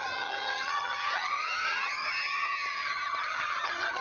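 A crowd of children shouting and cheering together, many high voices at once, swelling to its fullest in the middle.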